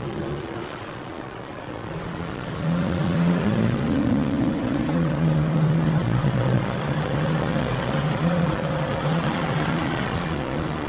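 Road traffic with a motor vehicle's engine running steadily.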